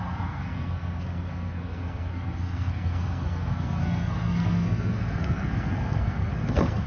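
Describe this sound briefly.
Steady low wind rumble on the microphone.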